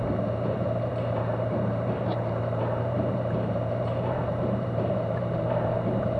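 Motorcycle riding at a steady cruising speed: a constant low engine hum under a broad rush of wind and road noise, with no change in pitch or level.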